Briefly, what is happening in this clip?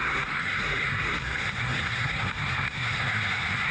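2003 Ski-Doo MX Z Renegade 800 snowmobile's two-stroke twin accelerating hard.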